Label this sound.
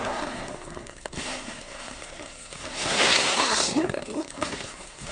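sponge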